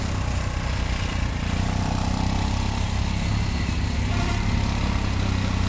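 Street traffic, with a vehicle engine idling steadily close by.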